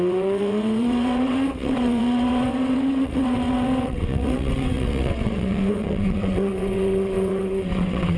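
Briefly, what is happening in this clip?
The Ford four-cylinder engine of a 1963 Lotus 23B sports racer, driven hard up a hill climb, heard from the open cockpit. Its pitch climbs under acceleration and drops back again and again at gear changes and when it slows for bends.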